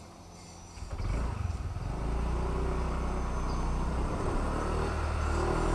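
Motor scooter being ridden: a low rumble of engine and wind on the microphone jumps up about a second in as the scooter picks up speed, then holds steady.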